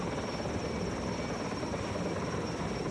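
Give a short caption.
Helicopter hovering low during a lift: a loud, steady rotor and engine noise with a thin high whine running through it.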